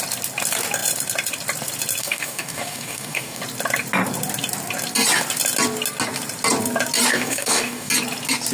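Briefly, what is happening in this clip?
Metal spatula scraping and clacking against a large metal wok while noodles are stir-fried, the strokes coming in quick irregular runs over a light frying sizzle.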